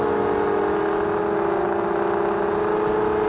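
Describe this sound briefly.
FPV drone's electric motors and propellers whining, heard from the onboard camera, the pitch rising and falling with the throttle.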